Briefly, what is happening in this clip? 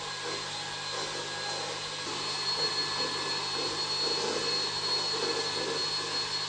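Handheld electric mixer running at speed, its beaters whirring against a stainless steel bowl under a steady motor whine while whipping a mixture until stiff.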